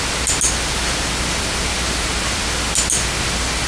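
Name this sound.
computer mouse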